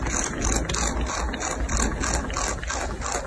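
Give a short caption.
A baby macaque suckling steadily from a baby bottle's rubber nipple.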